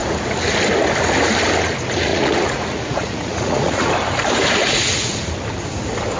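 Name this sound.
waves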